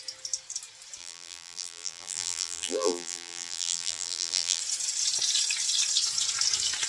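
Breaded chicken pieces frying in hot oil in a pan: the sizzle and crackle pick up about one and a half seconds in and keep growing louder as more pieces are laid in. A brief voice sounds about two and a half seconds in.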